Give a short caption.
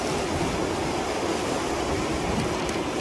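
Ocean surf breaking on a beach: a continuous rush of waves that swells louder now and then as breakers come in.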